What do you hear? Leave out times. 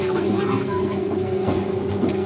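Indistinct voices over a steady low hum.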